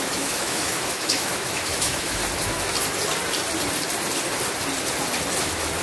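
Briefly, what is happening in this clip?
Steady rain falling on leafy foliage: an even hiss with scattered individual drops ticking.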